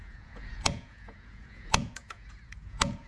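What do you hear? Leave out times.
Club hammer striking wooden wedges driven into a log to split it lengthways.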